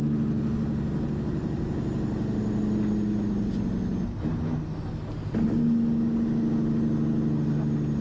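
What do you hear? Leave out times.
Heavy truck's diesel engine running under load, heard from inside the cab.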